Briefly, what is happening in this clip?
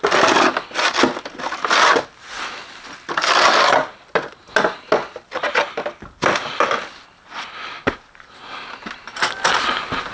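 Broom sweeping light snow off brick steps and pavers.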